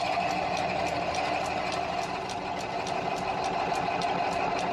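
Metal lathe running while its cutting tool shaves a spinning white oak workpiece: a steady cutting noise over the machine's hum, beginning right at the start, with light regular ticking about four times a second.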